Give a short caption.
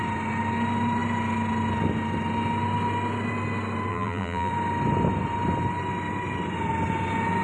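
Diesel engines of heavy road-building machinery running steadily: a low hum under a steady high whine.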